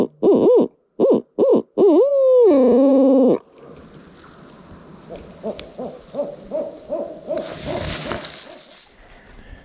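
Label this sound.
owl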